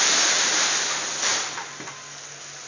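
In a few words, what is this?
plastic bag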